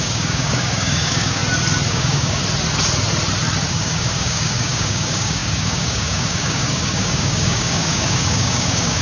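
Steady low rumble with an even hiss above it, outdoor background noise with a few faint ticks.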